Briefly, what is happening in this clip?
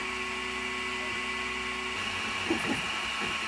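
Original Prusa i3 MK2 3D printer running a print: a steady motor and fan whine made of a few held tones with a hiss above.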